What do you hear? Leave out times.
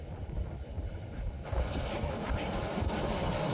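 Rhaetian Railway narrow-gauge train running, heard from on board.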